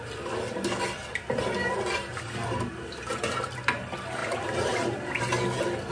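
Wooden spoon stirring thick, cooking custard in a steel saucepan: the thickening custard sloshes and slops around the pan, with a few light knocks of the spoon against the pan.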